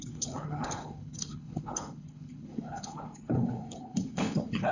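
Plastic parts of a small RC off-road car chassis and a wooden strip being handled and knocked together, with two louder knocks about three and a half and four and a half seconds in. A faint regular ticking runs beneath, about twice a second.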